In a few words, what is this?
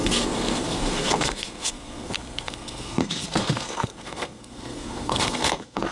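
camera handling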